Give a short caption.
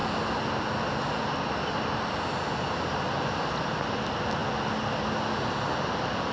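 A steady outdoor rushing rumble.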